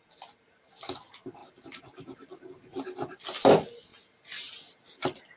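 Paper pieces handled and rubbed on a tabletop in small rustles and ticks, with one sharp knock about three and a half seconds in as a plastic glue bottle is set down on the desk, then a brief sliding rustle.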